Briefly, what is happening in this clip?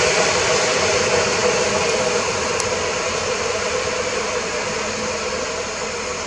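Electric multiple-unit passenger train passing close by.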